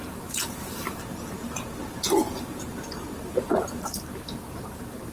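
People drinking from glasses: two short gulps, about two and a half and about three and a half seconds in, among light clicks and mouth sounds.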